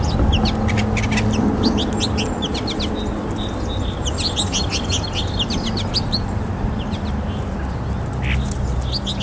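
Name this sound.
songbird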